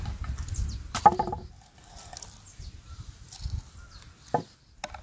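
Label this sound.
knife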